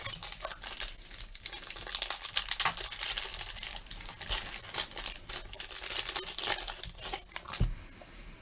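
Foil trading-card pack wrapper being torn open and crinkled by hand: a dense, continuous run of crackles that stops with a soft thump near the end.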